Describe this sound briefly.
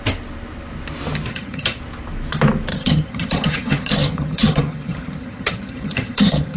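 Hard plastic trading-card holders clicking and clacking against each other as a stack of cased cards is shuffled through by hand, in short, irregular sharp clicks.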